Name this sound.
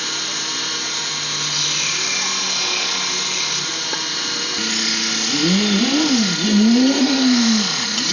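table saw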